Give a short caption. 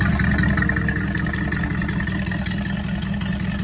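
Freshly rebuilt Crusader 454 big-block marine V8 running on a test stand, with a steady pulsing idle.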